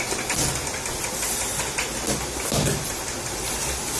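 Knocks and taps of hands handling a taped cardboard shipping box as a box cutter is put to the packing tape: two sharp knocks, about half a second and two and a half seconds in, the second the loudest, with a few lighter taps, over a steady low hum.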